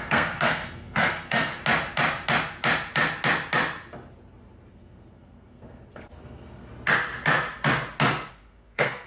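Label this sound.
hammer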